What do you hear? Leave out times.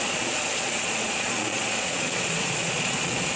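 FMB Omega semi-automatic band saw cutting through solid metal bar: a steady, unbroken cutting noise with a high whine from the blade.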